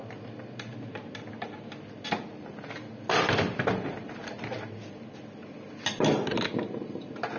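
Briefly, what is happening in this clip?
Plastic casing parts of an HP LaserJet P1005 printer clicking and knocking as they are pried and unclipped with a screwdriver. The clicks come irregularly.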